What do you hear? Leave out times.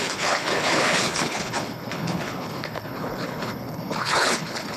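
Protective paper being peeled and torn off a basketball backboard by hand: a long run of irregular rips and rustles.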